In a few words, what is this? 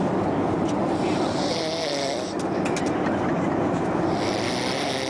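snoring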